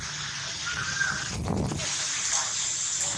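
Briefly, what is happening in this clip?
Outdoor ambience: faint, indistinct voices of people some way off, with occasional bird chirps.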